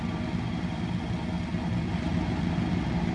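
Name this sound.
car engine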